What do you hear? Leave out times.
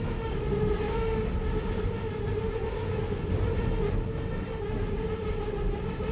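Excursion train rolling on the rails with a steady, slightly wavering squeal from its brakes held on a long downhill grade, over a low rumble of the wheels on the track.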